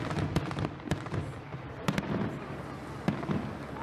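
Aerial fireworks display: a rapid run of shell bursts, sharp bangs every fraction of a second with crackling between them. A short whistling tone sounds near the end.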